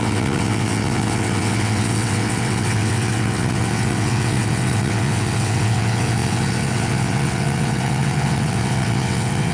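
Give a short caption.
CLAAS Crop Tiger 30 tracked rice combine harvester running steadily under load as it cuts and threshes standing rice.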